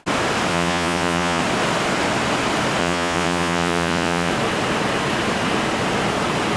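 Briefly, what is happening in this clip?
Steady rain falling, an even hiss.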